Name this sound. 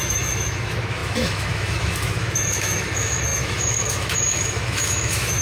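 engine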